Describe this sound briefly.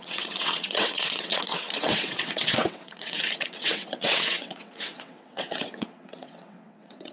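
A product package being torn and crinkled open by hand.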